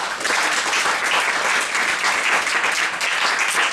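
Audience applauding: dense, steady clapping from many hands that cuts in abruptly just after the start.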